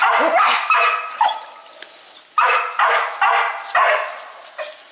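Australian cattle dogs barking excitedly in quick, short barks about two a second, with a lull of about a second near the middle before another run of barks.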